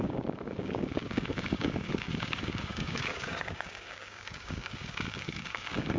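Wind buffeting the microphone of a moving bicycle, mixed with crackling and rattling from the tyres rolling over a dirt trail. It dips quieter for a moment about four seconds in.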